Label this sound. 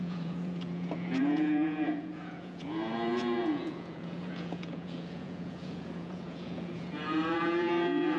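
cattle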